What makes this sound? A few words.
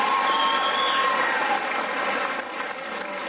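applause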